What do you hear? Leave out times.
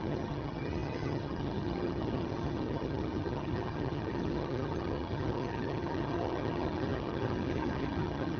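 Punjab Mail express train running, heard from an open coach door: a steady rumble of the coaches and wheels on the track, with a faint high whine over it.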